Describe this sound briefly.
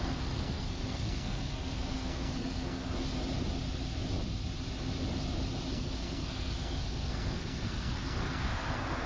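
John Deere 7720 Titan II combine running under load while unloading, its six-cylinder turbocharged diesel giving a steady low rumble.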